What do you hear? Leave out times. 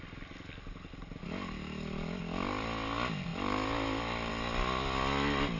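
Yamaha YZ250F four-stroke single-cylinder dirt bike engine, ridden hard, revving up and falling back again and again as the throttle and gears change. Rattling and scraping of the bike over rough ground, recorded from the rider's helmet.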